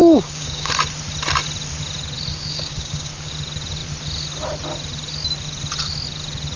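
A short animal call, loud and rising then falling in pitch, at the very start. After it comes a steady low hum with faint, repeated high trills and a couple of soft clicks.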